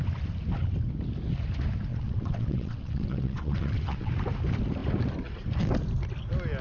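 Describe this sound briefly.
Heavy wind buffeting on the microphone over rushing, splashing sea water along an OC1 outrigger canoe's hull in choppy water.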